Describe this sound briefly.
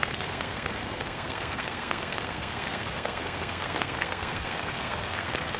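Steady rain falling on a wet surface. It makes a dense, even hiss, with the ticks of single drops landing.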